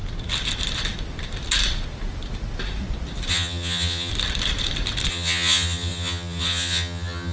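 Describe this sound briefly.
Clear plastic bag crinkling as a ball joint is unwrapped, with a small cardboard box being handled. The crinkling comes in irregular bursts.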